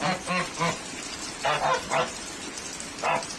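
Domestic geese honking: short, pitched honks in three quick runs of about three calls each, roughly a second and a half apart.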